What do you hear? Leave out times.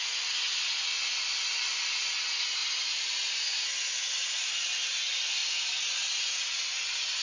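Hot-air brush (round-brush hair dryer) blowing steadily as it is drawn through long hair.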